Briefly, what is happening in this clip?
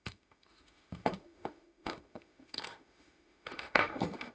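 Screwdriver prying the plastic underside cover off a Basta Duo bicycle dynamo.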